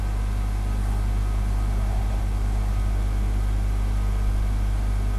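Steady low hum with a faint hiss underneath, unchanging throughout: background noise of the recording.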